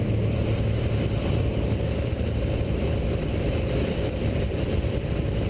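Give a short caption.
Rotax 912 four-cylinder four-stroke engine with an AeroInjector and its propeller, a steady drone heard from inside the cockpit in cruise flight.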